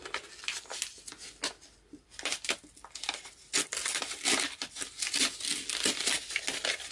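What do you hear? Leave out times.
Wrapping paper being torn and crumpled off a book by hand.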